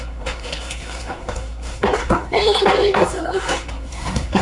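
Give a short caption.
Kitchen handling noises: short knocks and clicks of a jar, pot and cupboard.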